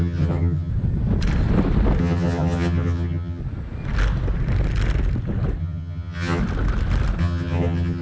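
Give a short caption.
Wind buffeting a helmet camera's microphone during a fast mountain-bike descent on a dirt trail.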